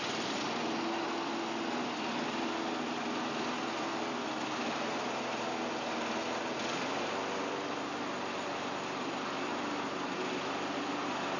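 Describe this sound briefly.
John Deere JX75 walk-behind lawn mower's engine running steadily at a constant speed.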